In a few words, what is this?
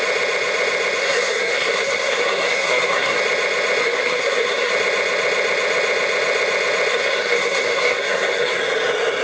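engine sound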